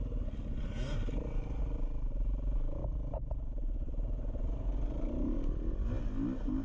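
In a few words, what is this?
dirt bike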